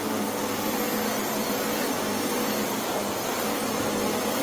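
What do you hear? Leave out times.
Upright vacuum cleaner running steadily: an even rushing noise with a steady hum underneath.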